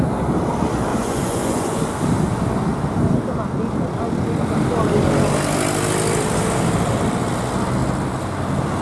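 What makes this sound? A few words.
level crossing bell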